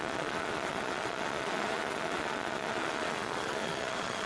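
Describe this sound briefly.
Helicopter engine and rotor running steadily in flight, heard from inside the cabin: an even rushing noise with a constant whine on top.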